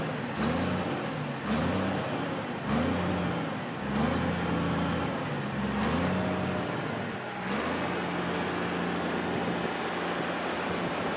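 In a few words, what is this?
diesel engine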